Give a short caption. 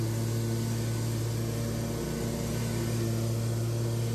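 Toro Grandstand HDX stand-on mower's engine running steadily under load while mowing grass, a loud low hum that dips briefly a few times.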